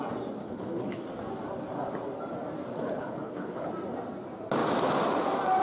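Spectator chatter in a sports hall, then a single starting-pistol shot about four and a half seconds in that sends off a race, after which the crowd noise stays louder.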